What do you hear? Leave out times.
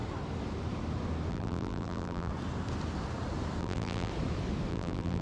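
Steady rushing of ocean surf on a beach, mixed with wind buffeting the microphone.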